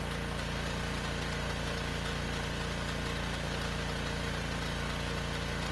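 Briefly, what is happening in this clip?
Honda engine of a gas pressure washer running steadily at constant speed, driving the pump of a drain jetter.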